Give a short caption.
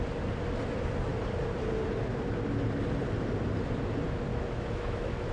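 Steady low rumble of wind and moving river water.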